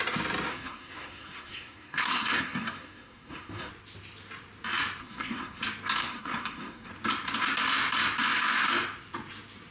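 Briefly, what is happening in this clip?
Irregular clinks, knocks and short scrapes of small hard parts and hand tools being handled and set down on a workbench.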